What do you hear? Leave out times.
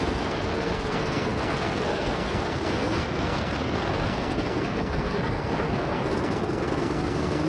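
ATC three-wheeler's engine racing on a motocross track, its pitch rising and falling as the rider gets on and off the throttle through the corners and straights, heard onboard under heavy wind rush on the microphone.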